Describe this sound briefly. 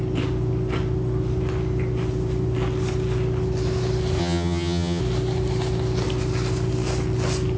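A person eating a sandwich and chips: quiet chewing and small crunches.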